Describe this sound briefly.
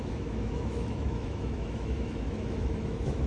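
Alstom Movia R151 metro train running between stations, heard from inside the car: a steady rumble of wheels on rail with a constant hum.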